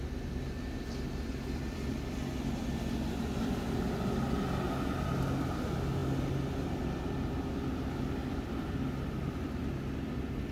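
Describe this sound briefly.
Marine engine running steadily.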